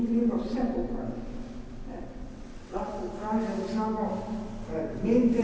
Špital chapel, Celje, Slovenia - tellings
Adolf Mlač telling his art ... chapel ambience